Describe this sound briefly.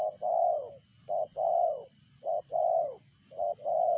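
Spotted dove cooing.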